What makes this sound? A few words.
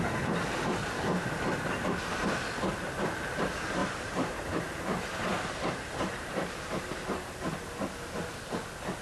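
steam locomotive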